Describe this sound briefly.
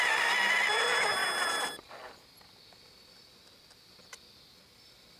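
Tonka Summit RC truck's drive motor whining as it drives, its pitch rising and falling with the throttle.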